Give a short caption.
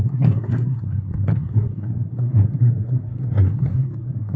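Car driving, with a steady low road and engine rumble and frequent irregular clicks and rattles.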